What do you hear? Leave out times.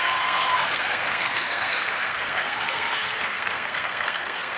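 A large crowd applauding in a school gymnasium, the applause slowly dying down.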